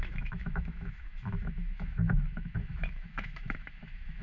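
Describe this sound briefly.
Close handling noise from a body-worn GoPro as a spearfisher walks down steps carrying a speargun and float: footsteps and gear knocking and rustling, heard as irregular sharp knocks over uneven low thuds.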